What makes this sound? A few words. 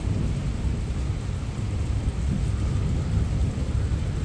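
thunderstorm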